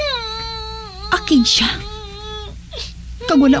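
A high human voice wailing in one long drawn-out moan, falling slightly in pitch, with a brief catch partway through; it stops a little under three seconds in.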